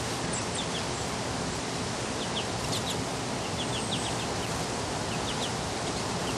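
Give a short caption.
Small pet finches chirping: short high chirps scattered throughout, some coming in quick runs.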